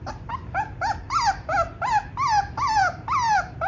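Four-week-old Schnauzer puppy whimpering in a quick run of short whining cries, each rising then falling in pitch, about four a second, faint at first and louder from about half a second in.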